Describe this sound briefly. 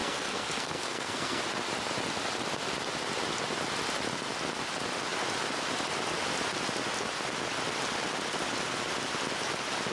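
Heavy rain falling steadily onto shallow floodwater, an even rush of drops striking the water's surface.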